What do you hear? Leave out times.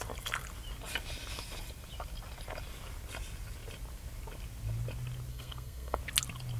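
A person biting into and chewing a Burger King ham, egg and cheese breakfast sandwich close to the microphone: many small mouth clicks and crunches over a steady low rumble.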